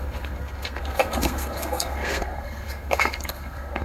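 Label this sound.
wood strikes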